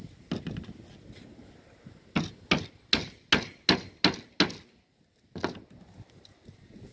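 Claw hammer driving nails into plywood slab-roof formwork: a single blow, then a quick run of seven blows at about two and a half a second, then one last blow.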